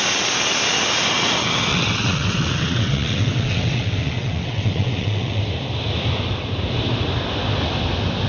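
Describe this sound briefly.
Ilyushin Il-76TD cargo jet's four turbofan engines running as it taxis past: a steady high whine over a jet roar.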